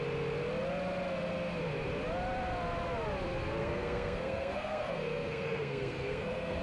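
Wizard X220 FPV racing quadcopter's brushless motors and propellers whining loudly, recorded by its onboard camera. The pitch rises and falls every second or so as the throttle changes.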